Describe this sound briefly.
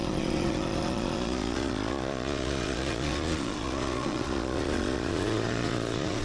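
Dirt bike engine being ridden on a dirt trail, its pitch climbing and dropping over and over as the throttle is opened and closed.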